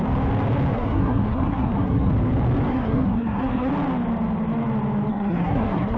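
Quadcopter drone's electric motors and propellers buzzing loudly, heard from the drone's own onboard camera, the pitch wavering and bending up and down as it manoeuvres.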